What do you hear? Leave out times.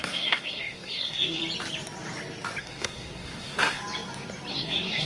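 Small birds twittering in two spells of rapid high chirps.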